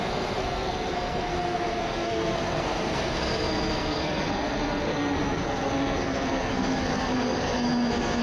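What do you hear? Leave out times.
W7 series Shinkansen train pulling into a station and slowing: a steady rumble with its motor whine falling in pitch as it brakes.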